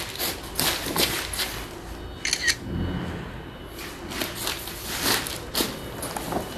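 Scattered light clicks and rustles of hand handling, a hand touching and shifting stacked cherry wood veneer sheets.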